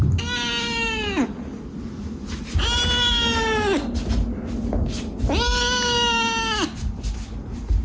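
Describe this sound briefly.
Young tabby kitten meowing again and again.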